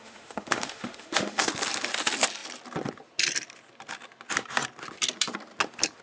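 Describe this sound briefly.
Cardboard boxes of a hockey card box handled on a table: scraping and sliding of cardboard with many short, sharp knocks and taps as the boxes are lifted, turned and set down.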